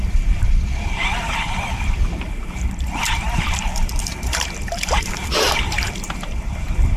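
Water splashing and sloshing around a small fishing boat, with three short splashes in the middle, over a low steady rumble.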